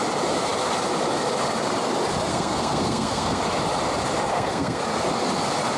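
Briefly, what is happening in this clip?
A JR Freight container train passing behind an EF210 electric locomotive.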